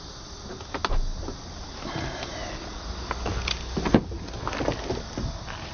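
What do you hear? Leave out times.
Clicks, knocks and handling noises around a car's cabin.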